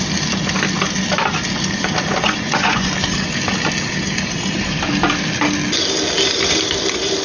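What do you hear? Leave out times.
Vegetables sizzling in an earthenware pot (ttukbaegi) over a gas flame, stirred with a wooden spatula that scrapes and knocks against the pot.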